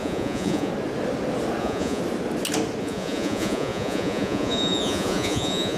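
Thyssen traction elevator car travelling in its shaft: a steady running hum with two sharp clicks, about a half and two and a half seconds in. From about four and a half seconds in comes a high squeal that wavers in pitch.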